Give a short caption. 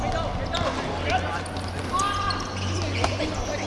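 Players shouting and calling out during a football game on an outdoor hard court, with repeated thuds of balls being kicked and bouncing on the court surface.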